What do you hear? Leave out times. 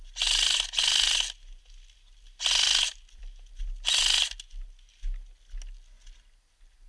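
Airsoft M249 SAW electric gun firing four short full-auto bursts, its gearbox rattling.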